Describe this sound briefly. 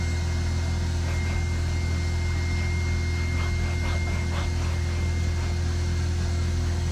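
Steady machine hum: a constant low drone with a faint steady high tone. Over it, a microfiber towel faintly rubs and wipes across cloth seat upholstery.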